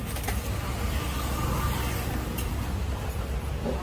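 Steady low rumble of busy street background noise, like traffic or an idling engine, with a few faint clicks.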